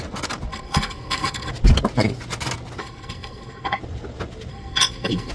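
Scattered handling noises: a few sharp clicks and light clinks of a drinking glass and dishes being carried and handled, with a dull thump just before two seconds in.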